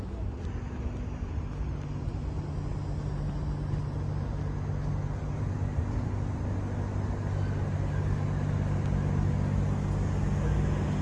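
City street traffic noise with the steady hum of a vehicle engine running nearby, slowly growing louder.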